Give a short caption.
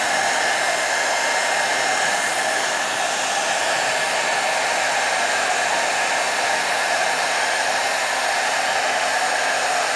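Hot-air blower running, aimed at a phone's screen to heat and soften the adhesive holding the display.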